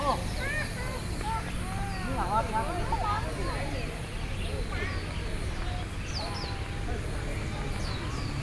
Birdsong, Gradually go down, Sony PCM D50 + Soundman OKM II
Taoyuan County, Taiwan, September 2013